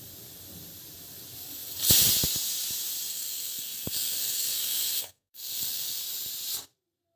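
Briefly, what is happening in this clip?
A stovetop pressure cooker letting out steam under pressure: a steady hiss from the vent that grows slowly.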